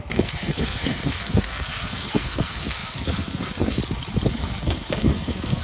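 Bacon sizzling on a nonstick griddle pan: a steady hiss that starts about half a second in, with wind buffeting the microphone in irregular low thumps.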